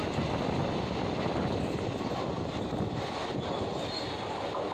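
Passenger coaches of an express train rushing past at speed, wheels running loudly on the rails, the noise easing slightly near the end as the last coaches go by.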